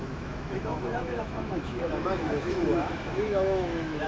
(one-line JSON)
{"title": "caffe, via di Romagna, Trieste, Italy - triestine dialect", "date": "2013-09-05 11:24:00", "description": "coffee bar close to the street, seniors talking triestino and enjoying ”nero”\nproject ”silent spaces”", "latitude": "45.66", "longitude": "13.78", "altitude": "13", "timezone": "Europe/Rome"}